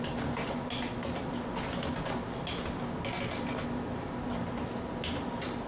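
Computer keyboard being typed on in irregular bursts of key clicks, over a steady low hum.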